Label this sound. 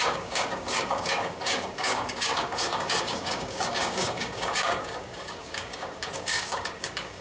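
ratchet wrench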